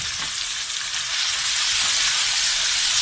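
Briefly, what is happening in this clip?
Raw chicken pieces sizzling in hot oil in a karahi.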